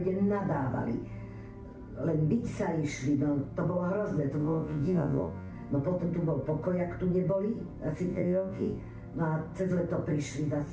devinska nova ves, u. pavla horova
screening of the staged documentarz film about
Devínska Nová Ves, Slovakia, October 2011